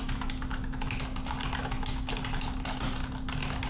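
Computer keyboard being typed on: a quick, uneven run of keystroke clicks as a line of code is entered.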